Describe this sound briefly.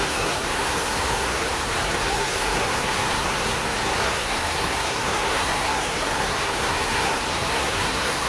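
Steady rushing of a large garden fountain and its cascades splashing into a pond.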